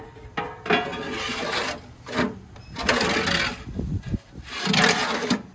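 Metal parts at the base of a kamado grill being scraped and rattled by hand in several short bursts of scraping and clatter.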